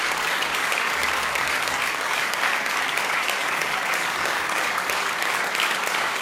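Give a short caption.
Audience applauding.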